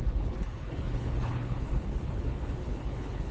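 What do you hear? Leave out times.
Car driving at steady speed, heard from inside the cabin: a low engine hum over steady tyre and road rumble.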